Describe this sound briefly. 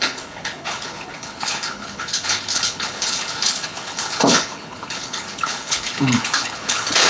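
Close-miked wet chewing and lip-smacking of someone eating lobster meat, a run of irregular small clicks and squelches.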